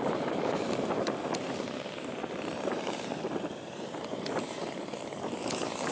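The 85cc gas engine and propeller of a large Hangar 9 Sukhoi RC aerobatic plane running in flight, dipping a little and then growing louder near the end as the plane closes in. Wind buffets the microphone.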